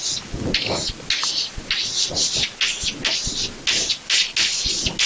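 Chalk writing on a chalkboard: a run of short, faint, scratchy strokes, about three a second, as letters are written.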